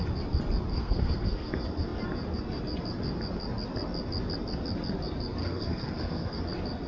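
Cricket chirping in a fast, even train of high-pitched pulses, over a low background rumble.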